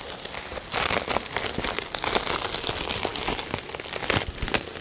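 Rustling and crinkling with small clicks and knocks as a beehive is opened, busiest from about a second in and easing off near the end.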